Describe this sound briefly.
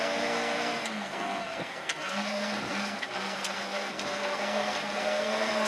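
Rally car engine heard from inside the cabin, pulling hard on a gravel forest stage with tyre and gravel noise beneath it.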